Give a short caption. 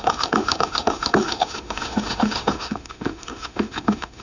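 Spatula stirring a thick, creamy metallic highlighter mix of mica powder and liquid in a clear plastic mixing cup.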